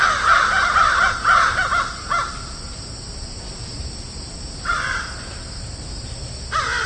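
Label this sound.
crow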